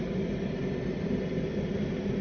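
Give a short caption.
Lampworking bench torch flame burning steadily with a low, even rushing noise while clear borosilicate glass is worked in it.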